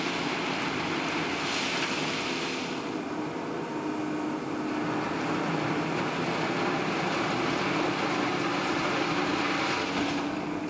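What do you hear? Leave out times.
Diesel engine of a rail-mounted excavator running steadily, revving up and down several times as the machine works.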